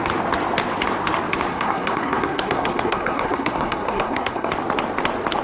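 A group of parliament deputies applauding, with many sharp separate claps several times a second.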